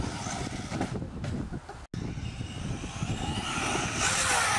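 Electric brushless motor of a DHK Hunter RC short-course truck running as it is driven over a dirt trail, with a steady low rumble of handling and wind noise from the moving camera. Near the end there is a hiss of tyres on dirt and a whine that falls in pitch as the truck slows.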